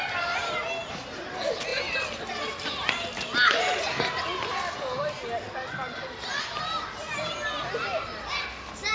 Stoke Newington Church Street, London Borough of Hackney, Greater London, Vereinigtes Königreich - William Patten School, Stoke Newington Church Street, London - Afternoon break at the primary school
William Patten School, Stoke Newington Church Street, London - Afternoon break at the primary school. Children playing tag.
[Hi-MD-recorder Sony MZ-NH900, Beyerdynamic MCE 82]
England, United Kingdom, European Union, 14 February 2013